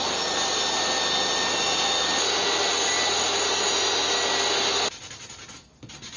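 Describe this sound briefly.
Workshop sounds in quick cuts.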